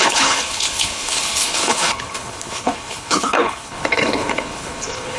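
A kitchen knife cutting raw lamb on a wooden cutting board, with sharp knocks of the blade about once a second. After that, dry chickpeas patter and clink into clay pots.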